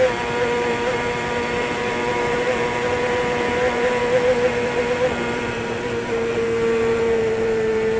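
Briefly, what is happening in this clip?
Onboard sound of a racing sidecar outfit's 600 cc four-cylinder engine held at high revs, a steady high note over wind and road noise.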